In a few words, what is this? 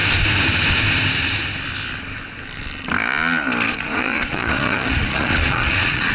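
dirt bike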